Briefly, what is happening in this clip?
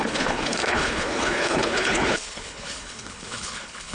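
Mountain bike riding over a rocky, leaf-covered dirt trail: an uneven clatter of tyres on stones and the bike rattling, with wind on the microphone.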